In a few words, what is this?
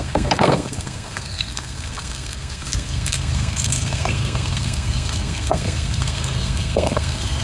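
knife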